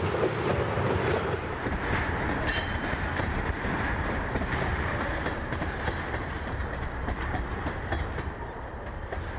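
Freight train tank cars rolling past, their wheels rumbling and clicking on the rails. The sound fades away over the last few seconds as the end of the train moves off.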